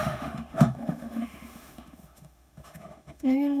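Children's voices making playful vocal noises: a breathy, rasping sound with a knock in the first second, a short lull, then a held steady voice near the end.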